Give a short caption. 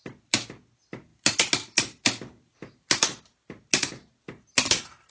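Wooden drumsticks playing a shuffle groove on a muffled practice kit of plastic-wrapped boxes and pads: a continuous, uneven run of dull thunks.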